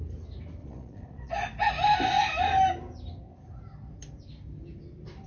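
A rooster crowing once, a loud call about a second and a half long, starting between one and one and a half seconds in.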